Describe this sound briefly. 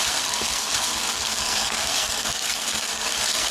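Homemade rotary polishing tumbler running: a 150 mm sewer-pipe drum turning on rollers driven by a small GA25-370 gear motor.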